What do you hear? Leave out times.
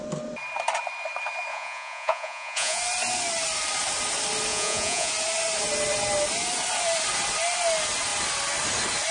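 Electric angle grinder grinding the corners of a steel-plate bucket.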